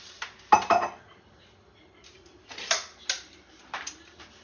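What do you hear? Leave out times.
Kitchen items being handled on a counter: a series of irregular sharp clinks and knocks.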